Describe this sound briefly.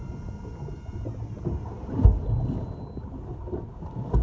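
Low rumble of choppy water and wind around a small fishing boat, with irregular dull thumps.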